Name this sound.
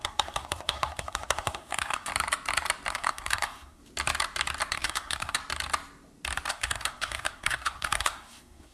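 keyboard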